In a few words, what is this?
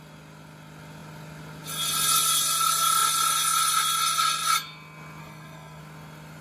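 power tool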